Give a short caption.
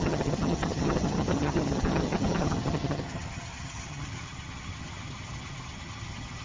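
Engine of a 1976 Chevy Blazer running with the air cleaner off, heard up close at the open Holley four-barrel carburetor.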